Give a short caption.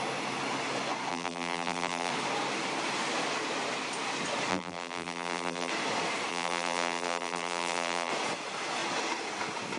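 Diesel locomotive passing close at the head of a passenger train.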